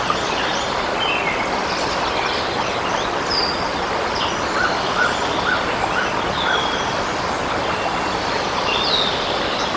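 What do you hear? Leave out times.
Steady outdoor background hiss with many small songbirds chirping and whistling, short high notes scattered throughout and a few quick runs of repeated notes.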